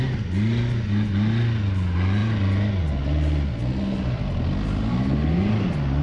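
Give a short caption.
Off-road 4x4 engine revving up and down repeatedly.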